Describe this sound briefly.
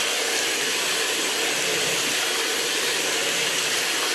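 Electric hand mixer switched on at a low setting, its motor running with a steady whirring hum as the beaters cream butter and caster sugar in a bowl.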